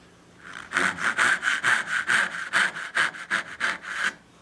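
Dovetail saw cutting a dovetail into a board by hand: a fast, even run of back-and-forth strokes starts about a second in and stops just after four seconds.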